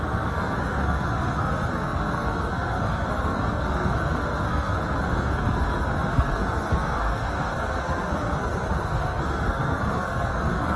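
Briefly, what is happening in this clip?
A waterfall dropping in two steps over rock into a shallow pool: a steady rushing noise that holds an even level throughout.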